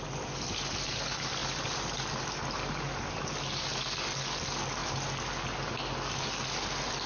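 Breadcrumb-coated chicken cutlets sizzling as they deep-fry in hot oil, a steady crackling hiss that swells a few times as more cutlets are lowered into the oil.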